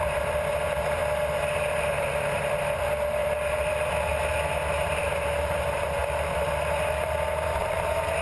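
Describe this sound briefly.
Honda CBR1000RR Fireblade's inline-four engine running under steady throttle.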